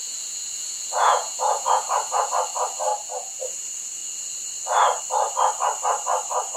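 Waxy monkey frog calling twice, each call a longer opening note followed by a quick run of about a dozen short clucking pulses, about five a second, dropping slightly in pitch at the end.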